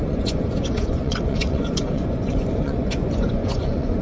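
Close-up chewing and biting on sauced chicken wings: irregular wet mouth clicks and smacks over a steady low background hum.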